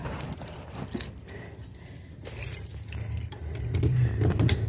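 Small metal objects jingling and clicking in scattered bursts, with rustling handling noise inside a car's cabin. The loudest clink comes near the end.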